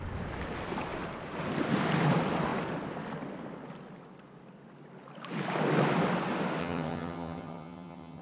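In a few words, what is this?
ocean waves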